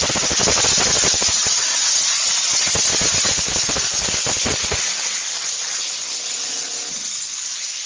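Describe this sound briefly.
High-pressure steam jetting from the steam gun of a stainless-steel mobile steam car washer.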